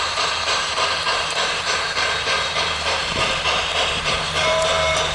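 Onboard sound unit of an Aristo-Craft G-scale model steam locomotive playing rhythmic steam chuffing as the engine runs, over a low hum. A steady whistle-like tone joins about four seconds in.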